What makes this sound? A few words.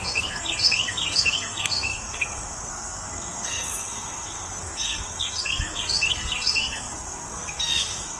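insects and bird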